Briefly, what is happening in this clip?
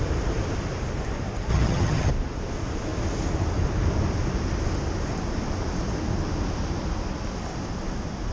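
Sea surf breaking and washing over rocks, with wind rumbling on the microphone and a couple of short low gusts.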